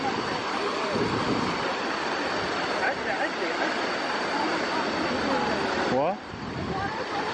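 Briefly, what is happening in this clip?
Steady rush of a waterfall and its stream, with people's voices scattered over it.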